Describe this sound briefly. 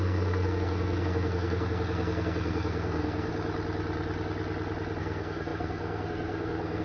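Koenigsegg Agera RS's twin-turbo V8 started.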